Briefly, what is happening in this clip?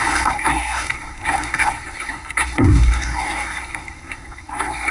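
Small waves slapping and splashing against a canoe's hull close to the microphone.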